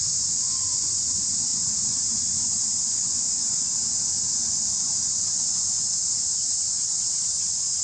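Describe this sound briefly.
Steady high-pitched insect chorus droning without a break, with a few faint short chirps scattered through it.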